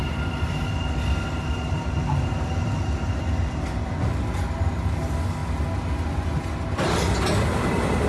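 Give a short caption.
Dubai Metro train heard from inside, running through a tunnel and slowing into an underground station.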